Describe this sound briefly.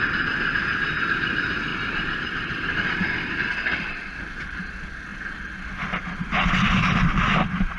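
Steady hum of a boat engine running.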